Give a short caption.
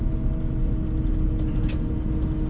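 An engine running at a constant speed: a steady low rumble with an unchanging hum that holds throughout.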